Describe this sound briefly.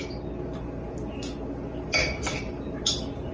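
Table knife and fork clicking against a dinner plate while cutting up cooked roast beef: a few sharp, irregularly spaced clinks over a quiet background.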